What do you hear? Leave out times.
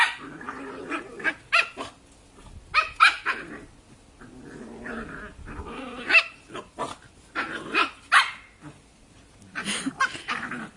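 Two Cavalier King Charles Spaniels barking and growling at each other in rough play, with short sharp barks coming in quick clusters throughout.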